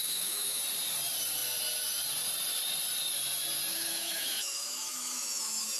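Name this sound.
circular saw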